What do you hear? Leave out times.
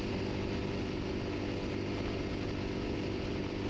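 Yamaha Raptor 700 ATV's single-cylinder four-stroke engine running at a steady cruising speed, heard from the rider's seat.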